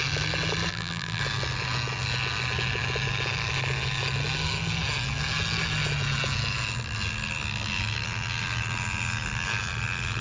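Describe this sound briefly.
Axial RBX10 Ryft RC rock bouncer's brushless motor and geared drivetrain whining as it crawls over rock, the pitch rising and dipping a few times with the throttle.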